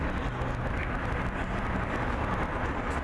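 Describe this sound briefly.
Steady low rumble of a moving road vehicle.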